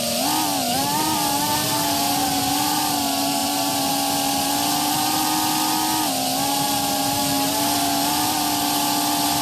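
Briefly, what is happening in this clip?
A 3-inch FPV quadcopter's brushless motors and propellers whine, heard close up, over an even hiss.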